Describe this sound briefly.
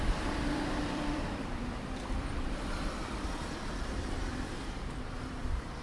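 A diesel city bus running close by amid street traffic.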